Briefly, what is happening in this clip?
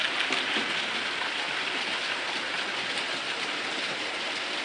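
OO gauge model train, a Bachmann USA S100 0-6-0T tank locomotive hauling coaches, running along the layout's track with a steady sound of wheels on the rails.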